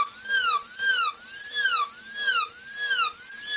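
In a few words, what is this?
rotary tool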